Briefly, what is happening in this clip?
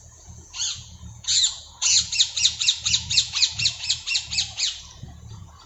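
A bird calling: two short calls.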